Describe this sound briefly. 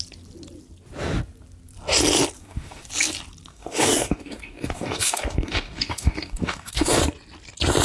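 Close-miked eating sounds: slurps of thin wheat noodles in broth and chewing, in an irregular run of short, loud bursts.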